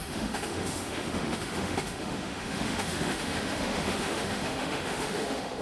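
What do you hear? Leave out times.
Freight train cars, autoracks and covered hoppers, rolling past: a steady rumble of steel wheels on rail with rhythmic clacking over the joints.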